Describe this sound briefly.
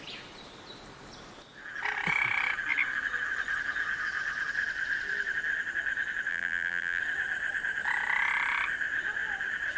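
Horses whinnying: a series of loud, wavering neighs.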